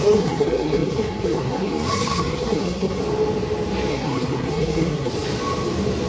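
Paris Métro train pulling into the station alongside the platform: a steady rumble of wheels on rails with a held hum and a brief high squeal about two seconds in.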